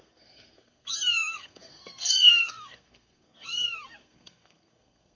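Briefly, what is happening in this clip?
Week-old Ragdoll kittens mewing. One long, wavering cry comes first.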